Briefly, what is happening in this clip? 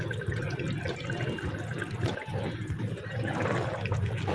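Chickpea curry bubbling in a pot on a gas stove, a steady wet simmer over a continuous low rumble.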